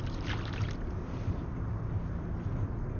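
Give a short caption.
Steady low rumble of wind buffeting the microphone on a kayak at sea.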